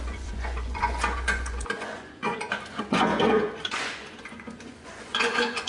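Irregular metallic clinks, rattling and scraping as the lowered engine oil pan is handled and its gasket is worked out by hand. A low steady hum stops about one and a half seconds in.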